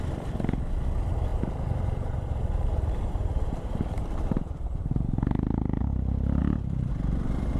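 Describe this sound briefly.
Single-cylinder motorcycle engine running while the bike is ridden over a rough dirt trail, with rumble and occasional knocks from stones and ruts.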